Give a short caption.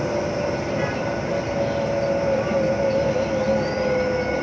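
Daewoo BH115H city bus on the move, heard from inside.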